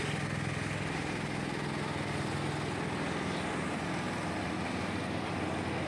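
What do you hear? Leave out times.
A motor engine running.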